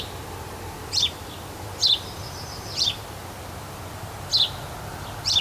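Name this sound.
bird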